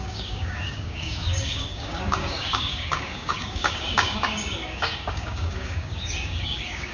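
Footsteps on a concrete railway platform: a run of sharp clicks, about three a second, through the middle, with birds chirping and a low steady rumble of wind on the microphone.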